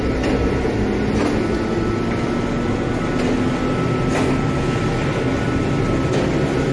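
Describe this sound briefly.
Bakery dough machines running (spiral mixer, chain-driven dough divider and dough sheeter): a steady mechanical rumble with a faint steady whine and scattered clicks and knocks.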